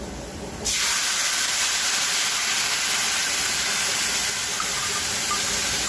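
Blended spice paste poured into hot oil in a kadai, setting off a loud steady sizzle that starts suddenly about a second in. A few faint ticks come near the end.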